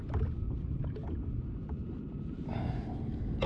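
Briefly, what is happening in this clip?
Wind buffeting the microphone and water lapping against a small fibreglass boat's hull as it drifts with the motor off.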